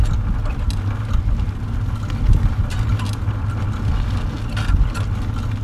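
Bicycle-towed pet trailer rolling over asphalt: a steady low rumble of wheels on the road and wind buffeting the microphone, with scattered light clicks and rattles from the trailer frame.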